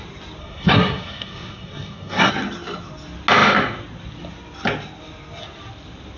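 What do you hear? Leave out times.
Wooden rolling pin knocking on the table as thin dough is rolled out.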